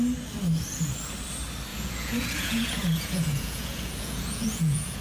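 Electric RC touring cars lapping a track, their motors and gears whining and sweeping up and down in pitch as they speed up and slow for corners. A lap-timing system's voice reads out lap times in short bursts, three times.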